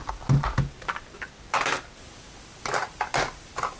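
About half a dozen short clicks and knocks as a 1971 Sony TC-40 handheld cassette recorder is handled and set down on a table.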